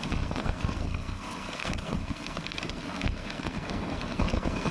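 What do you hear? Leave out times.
Wind buffeting an action camera's microphone on a moving mountain bike, over steady rolling noise, with frequent short rattles and knocks from the bike on rough ground.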